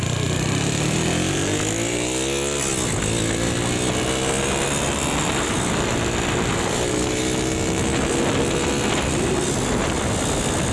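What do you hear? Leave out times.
Single-cylinder four-stroke motorcycle engine from a Honda Megapro, fitted in a Yamaha Mio scooter, pulling under way.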